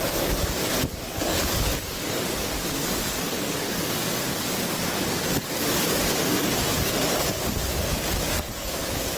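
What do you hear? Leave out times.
Torrent of typhoon floodwater rushing and cascading over a concrete drop in a drainage channel, mixed with wind gusting on the microphone. The rush dips briefly a few times early on.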